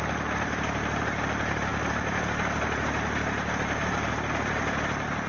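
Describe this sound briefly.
Al-Ghazi tractor's diesel engine running steadily under load as it drives a front-mounted reaper binder through standing wheat.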